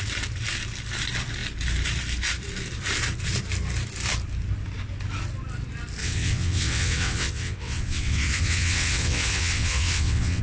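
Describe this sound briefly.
Thin plastic packaging crinkling and crackling in the hands.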